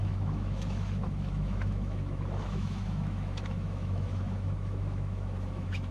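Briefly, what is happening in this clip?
Evinrude 90 outboard motor running steadily as the boat moves through choppy water, with wind and water noise.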